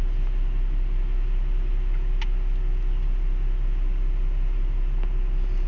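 Car engine idling, heard from inside the cabin: a steady low rumble with a constant faint hum above it. One light click about two and a half seconds in.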